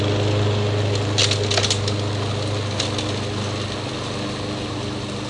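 Toro Recycler 22-inch push mower with gator blades running steadily while mulching dry leaves, with a few brief crackles of leaves and twigs being chopped about a second in. The engine hum fades slightly as the mower moves away.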